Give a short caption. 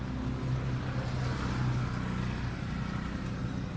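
New motor scooter's small engine running at idle.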